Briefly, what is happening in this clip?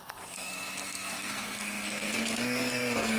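Radio-controlled model airplane taking off.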